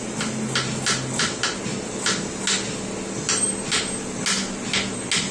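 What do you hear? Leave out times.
A knife cutting a small onion by hand.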